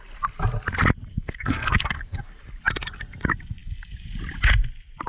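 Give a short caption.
Seawater sloshing, gurgling and splashing around a camera held at and just under the sea surface, with irregular sudden bursts over a low rumble.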